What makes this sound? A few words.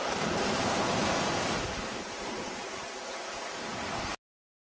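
wind and waves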